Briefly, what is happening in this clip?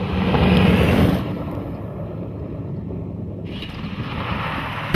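2011 Ford F-150 SVT Raptor's V8 engine running hard with tyre and gravel noise as the truck drives fast over dirt.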